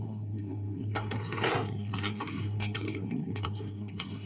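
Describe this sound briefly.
Clicks and knocks from a CRT TV's circuit board, cables and plastic chassis being handled.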